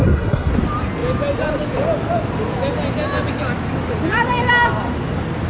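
Distant voices of spectators and players calling across an open field, with one louder high-pitched shout about four and a half seconds in. A low rumble of wind on the microphone at the very start.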